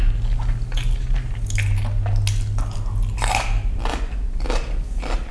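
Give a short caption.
Close-miked chewing of crunchy food: a steady run of irregular, crisp crunches and bites.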